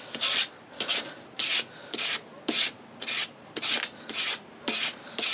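400-grit sandpaper on a hand-held block stroked along the steel edge bevel of a Newfoundland logger's axe: about ten even, dry scratching strokes, nearly two a second. It is the 400-grit stage of sharpening, wiping out the 100-grit scratches.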